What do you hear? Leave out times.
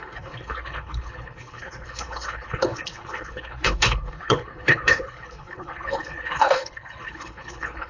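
Thick spaghetti meat sauce being stirred with a spoon in a stainless steel skillet: wet squelching and bubbling with spoon taps and scrapes against the pan.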